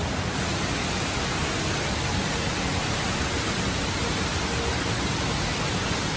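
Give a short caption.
Steady rushing noise of a large indoor waterfall's falling water, with faint distant voices underneath.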